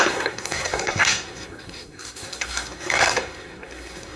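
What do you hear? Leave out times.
Sheets of printed paper rustling as pages of a thick handout are turned, three brief rustles.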